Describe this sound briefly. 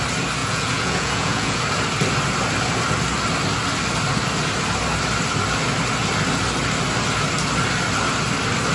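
Water running steadily into a bathtub full of soapy water: an even, unbroken rushing noise.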